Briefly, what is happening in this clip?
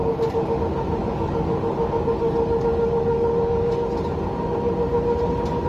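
Heuliez GX127 diesel midibus heard from on board while cruising at road speed: a steady rumble of engine and tyres with a high driveline whine that wavers slightly in pitch.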